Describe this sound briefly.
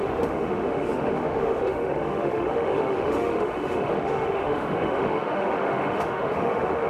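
Electric rack railcar of the Pilatus Railway running on its cogwheel rack track: a steady drone with a constant hum, heard from inside the car with the window open.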